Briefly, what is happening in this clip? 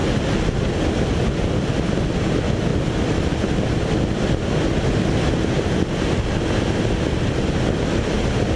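2006 Pantera 36 Survivor powerboat running at speed: a steady, loud rush of wind buffeting the microphone and water noise, with the engines droning underneath.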